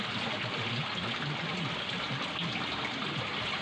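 Water of a small rocky stream running steadily, a continuous rushing trickle, with one short click about two and a half seconds in.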